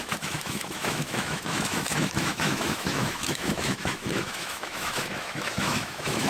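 Boots crunching and scraping on icy, frozen snow in irregular steps and shuffles.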